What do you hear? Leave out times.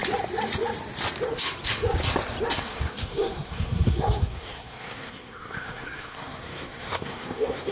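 Short, repeated calls of a farm animal.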